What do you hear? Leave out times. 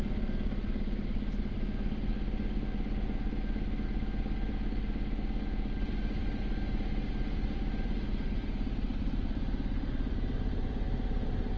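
Steady cabin drone of a Sikorsky S-92 twin-turbine helicopter in cruise, heard from inside the cockpit: a constant mechanical hum with several steady tones from the engines, gearbox and rotors.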